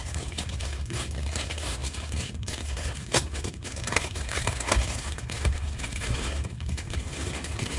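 Clear plastic wrapper crinkling as it is torn open and pulled off a bundle of diamond-painting drill bags, a dense crackle with a few sharper cracks.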